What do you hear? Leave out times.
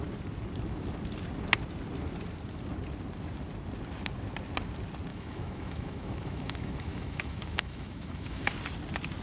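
Cardboard boxes burning in a metal burn bin, the fire crackling with sharp snaps over a steady low rush.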